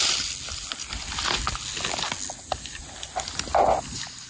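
Rustling and crunching in dry grass and leaf litter, with small clicks and knocks, as a crouching hunter shifts position and handles a compound bow. It comes in a few louder spells, the last a short breathy hiss near the end.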